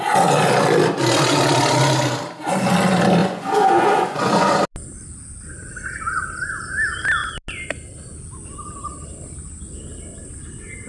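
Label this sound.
tiger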